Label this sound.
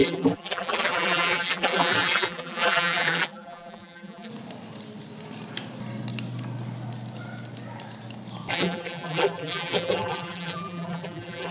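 food mixing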